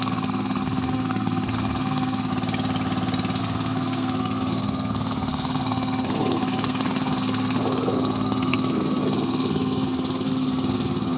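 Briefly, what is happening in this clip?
Outrigger fishing boat's engine running steadily at an even pitch while the boat is under way.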